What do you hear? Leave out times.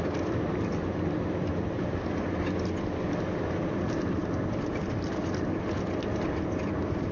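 Car driving at a steady speed: a steady low rumble of engine and tyres on asphalt, with a faint steady hum over it.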